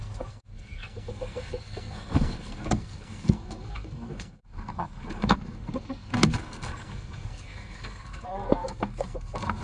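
Hens clucking while eggs are handled and set into a wicker basket, with scattered sharp knocks and clicks from the shells and handling.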